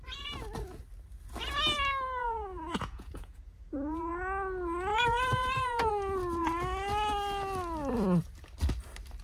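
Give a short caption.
Calico cat meowing.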